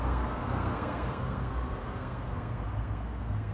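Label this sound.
engine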